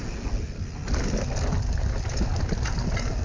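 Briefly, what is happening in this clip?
Mountain bike descending a dirt trail at speed: heavy wind buffeting on the camera microphone over the rumble of the tyres, with frequent sharp clicks and rattles as the bike jolts over bumps.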